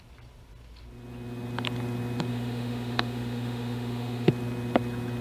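Steady electrical hum with a stack of overtones, starting about a second in, with five sharp clicks scattered over it.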